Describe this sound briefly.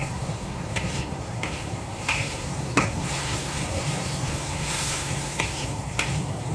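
Metal spatula scraping and knocking against a wok as water spinach is stir-fried, with about a dozen irregular strokes over a steady sizzle.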